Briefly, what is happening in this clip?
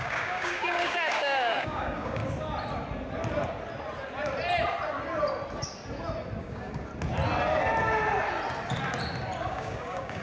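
Basketball being dribbled and bouncing on a hardwood gym floor during play, amid the voices of spectators and players in a large, echoing gym.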